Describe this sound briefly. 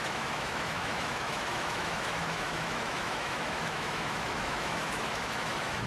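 Steady rain falling, with two low rolls of thunder.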